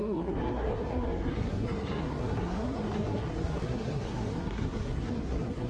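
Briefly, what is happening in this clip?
Kawasaki Ninja ZX-10R's inline-four engine accelerating through the gears, its pitch climbing and breaking at each upshift.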